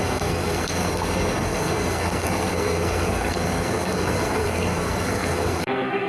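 Pastry-wrapped tuna pies deep-frying in hot oil in a pan: a steady sizzle with scattered sharp pops, cutting off suddenly near the end.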